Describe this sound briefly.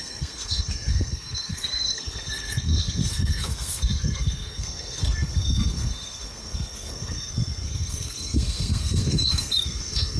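Outdoor ambience.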